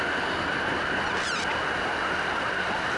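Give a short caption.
Emergency sirens of an ambulance escort run continuously in a fast, repeating yelp.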